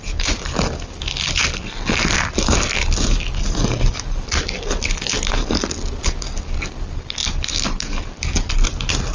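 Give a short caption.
Dry, crunchy soap shavings and small soap cubes being crushed and rubbed between the fingers: irregular sharp crackles and crunches.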